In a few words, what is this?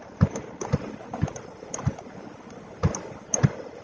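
computer mouse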